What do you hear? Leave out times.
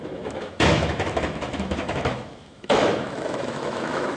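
Skateboard riding.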